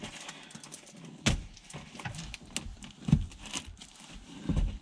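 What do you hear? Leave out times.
Old seat cover being pulled and worked off a car seat by hand: fabric and vinyl rustling and scraping, with several knocks.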